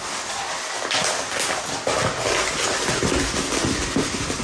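Diamond painting canvas being rolled up by hand on a wooden table: rustling and crinkling of the canvas and its paper, with irregular light knocks and taps.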